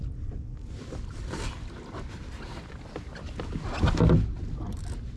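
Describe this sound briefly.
Water and handling noise as a hooked California halibut is brought alongside a kayak, with a few sudden knocks.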